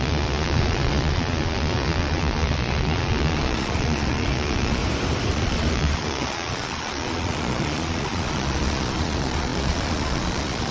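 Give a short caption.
Waterfall and rushing mountain torrent making a steady, loud roar with a deep low rumble, easing slightly a couple of times.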